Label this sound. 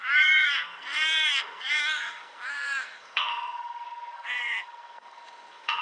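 crow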